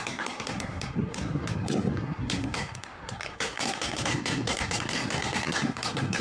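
Paintball markers firing, a dense, irregular string of sharp pops several times a second.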